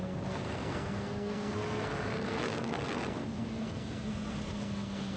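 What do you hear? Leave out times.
Kawasaki ZX-6R inline-four sport-bike engine running under way.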